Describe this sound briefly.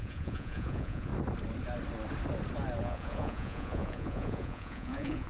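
Wind buffeting the microphone over the steady rush of water along the hull and wake of a wooden sailing dinghy under way.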